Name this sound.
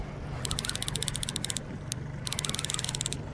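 boat motor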